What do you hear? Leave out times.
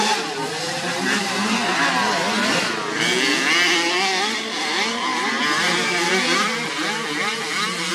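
Engines of small youth motocross bikes revving, their pitch rising and falling over and over as they ride the dirt track.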